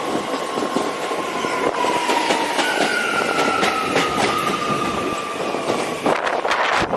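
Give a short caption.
New York City subway train running at speed on the rails, a dense steady rumble with a couple of knocks.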